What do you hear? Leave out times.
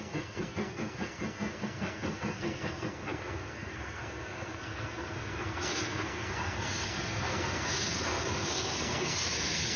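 Small steam tank locomotive pulling away and passing close: a steady rhythmic chuff of exhaust beats.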